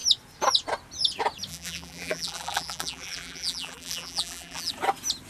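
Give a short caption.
Chickens: a steady stream of rapid, high, downward-slurred chirps, with short clucks scattered among them.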